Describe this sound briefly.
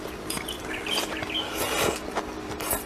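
Close-up eating sounds: a person chewing food, with frequent short, sharp clicks and taps of chopsticks against a ceramic plate.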